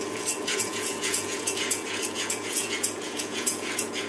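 Unpopped popcorn kernels being stirred with a silicone spatula in an aluminium pressure cooker, rattling and scraping against the pan in quick repeated strokes, about three a second, the last stroke loudest. A steady hum from the induction cooktop runs underneath; the kernels have not yet begun to pop.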